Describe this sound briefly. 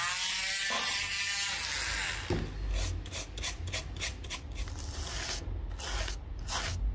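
A handheld rotary engraving tool whines with a shifting pitch as it cuts letters into a black acetate sunglasses temple.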